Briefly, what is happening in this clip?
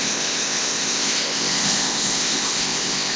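Kranzle 1122TST pressure washer's high-pressure water jet rinsing a car.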